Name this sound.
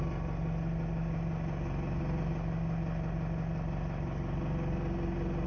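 car engine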